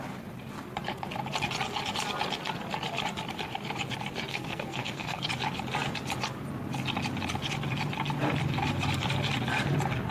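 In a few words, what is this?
spoon stirring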